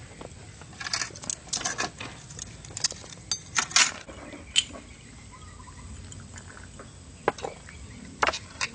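Irregular clinks and knocks of kitchen utensils and dishes, a few at a time with short gaps between them.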